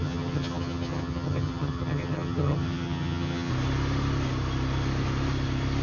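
ATV engine running as the quad rides along a gravel dirt road; about two and a half seconds in, the engine note rises and evens out as it picks up speed.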